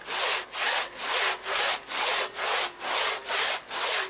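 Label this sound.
hand saw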